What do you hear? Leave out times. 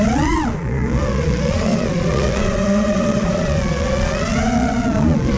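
FPV racing quadcopter's brushless motors and propellers whining as heard from the onboard camera, the pitch rising and falling constantly with the throttle.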